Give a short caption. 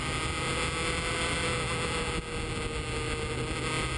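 2003 Kawasaki ZX-9R's inline-four engine running hard on a race track, its note sliding down and rising again as the throttle is rolled off and opened through the corners, over steady wind noise on the onboard microphone.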